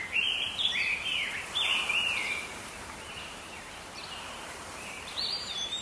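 Birds calling over a steady outdoor hiss: a quick series of short whistled phrases in the first couple of seconds, fainter calls after, and one rising whistle near the end.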